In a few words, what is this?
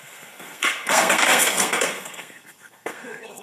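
skateboard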